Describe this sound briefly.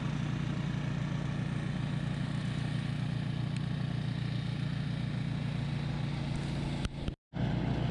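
Honda HSS928 two-stage snowblower running steadily, its single-cylinder Honda engine driving the auger and impeller through heavy, wet slush.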